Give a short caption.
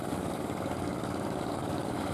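A wooden fishing boat's engine running steadily, growing gradually louder as the boat comes closer.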